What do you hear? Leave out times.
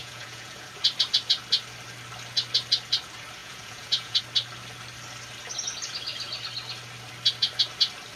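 House wren calling.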